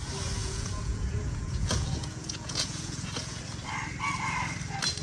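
Two sharp cracks as tall grass stalks are cut with a machete, about 2 s in and a louder one near the end. A rooster crows briefly in the background just before the second crack.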